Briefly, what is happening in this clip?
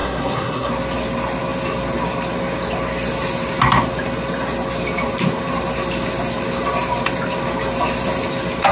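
Water running steadily into a stainless steel sink, with a steady hum underneath.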